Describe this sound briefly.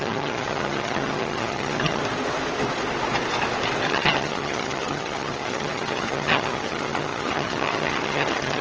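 Heavy rain drumming steadily on the car's roof, heard from inside the car.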